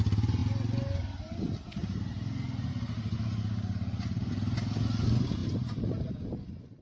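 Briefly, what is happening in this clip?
Small commuter motorcycle engines running as the bikes pull away and ride off.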